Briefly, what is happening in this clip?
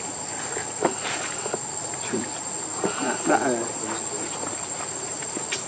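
Insects droning in one steady, unbroken high-pitched whine, with a few faint short clicks.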